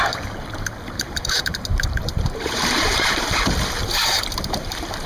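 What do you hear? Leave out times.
Water sloshing and splashing against a kayak hull in short bursts, over a steady rumble of wind on the microphone.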